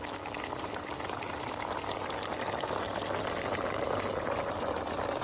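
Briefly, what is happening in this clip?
Tomato-and-beer sauce bubbling and popping in the pan around mussels and prawns, still simmering on residual heat after the burner has been switched off.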